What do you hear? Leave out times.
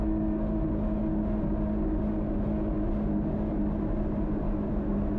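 Jet ski engine running steadily under way.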